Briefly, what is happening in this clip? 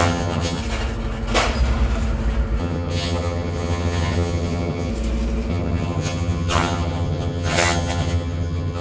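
The Al-Jon 580 car logger's engine running steadily, heard from inside the operator's cab.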